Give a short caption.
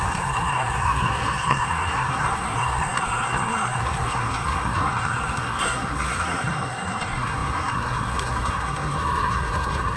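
HO-scale model freight train, led by Milwaukee Road SD40-2 locomotive models, running steadily past: a continuous rumble of wheels on the track with a steady whine from the running gear.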